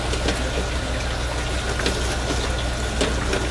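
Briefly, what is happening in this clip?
Steady trickle of water running through an aquaponics system, with a constant low pump hum beneath it. Small scattered clicks and rustles come from a plastic net pot, wrapped in scrubber-pad material, being worked into a PVC grow tower.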